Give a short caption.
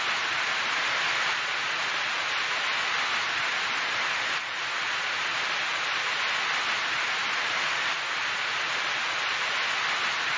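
Rain falling steadily, a continuous even hiss of a downpour.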